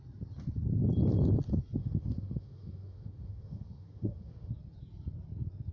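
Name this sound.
rustling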